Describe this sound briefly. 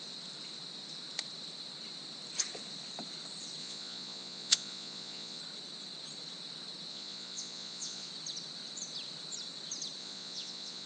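A steady, high-pitched insect chorus with many short high chirps over it, broken by a few sharp knocks and bumps of gear against a kayak.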